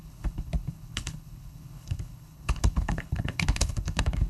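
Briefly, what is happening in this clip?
Typing on a computer keyboard: irregular runs of quick key clicks, broken by short pauses.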